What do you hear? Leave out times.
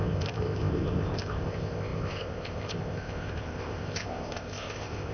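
Scattered soft clicks of someone eating with their fingers and chewing.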